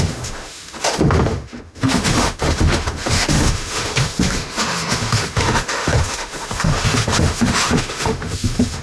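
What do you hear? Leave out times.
Cardboard packing being handled and pushed back into a large shipping box: irregular rustling, scraping and knocks.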